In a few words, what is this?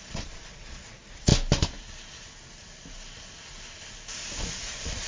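stir-fry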